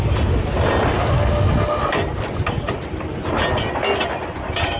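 Truck-mounted borewell drilling rig running with a steady low rumble, with several sharp metallic clanks from steel drill pipe being handled, the loudest about four seconds in.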